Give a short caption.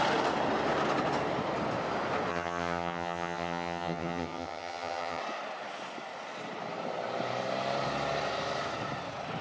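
Heavy road-train truck diesel engines running and driving by, the engine note shifting up and down in pitch.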